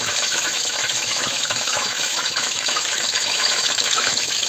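Sausages wrapped in dough frying in hot oil in a pan: a steady crackling sizzle.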